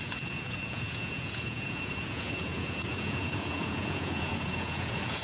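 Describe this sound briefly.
Steady outdoor ambience: a constant high-pitched insect drone over a low continuous rumble, with a few faint rustles of dry leaves.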